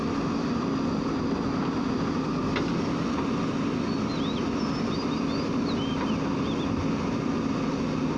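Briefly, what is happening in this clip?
JCB backhoe loader's diesel engine running steadily as the backhoe digs soil, a constant low drone.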